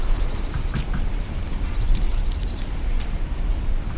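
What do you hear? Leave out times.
Outdoor pasture ambience: a steady low rumble of wind on the microphone, with scattered light taps and clicks and a couple of short high chirps.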